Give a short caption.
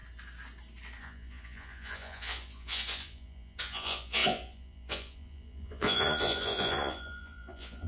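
Glass bottles and glassware being handled on a bar counter: scattered clinks, knocks and rustles.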